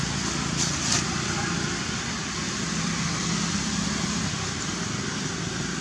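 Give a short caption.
Steady outdoor background din: a low hum with indistinct voices, without any clear single event standing out.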